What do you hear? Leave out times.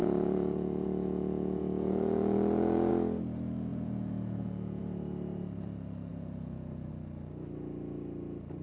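KTM 1290 Super Adventure S V-twin through an aftermarket Wings exhaust, accelerating through the gears with a brief break at each upshift.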